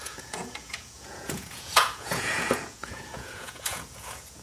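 Handling noise from a plastic pipe being worked into place against a stone wall: scattered light knocks and rubbing, with a sharper knock about two seconds in.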